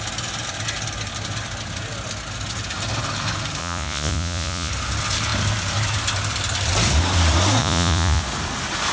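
Four-wheel-drive vehicle engine running steadily, then revving up and back down about six and a half seconds in.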